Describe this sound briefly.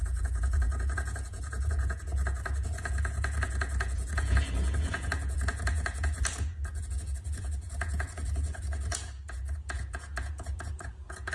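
Pencil scratching rapidly back and forth across a sheet of paper laid on wood, taking a rubbing of a small veneer void. A low steady hum runs underneath.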